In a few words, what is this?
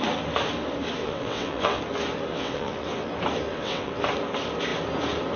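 stirring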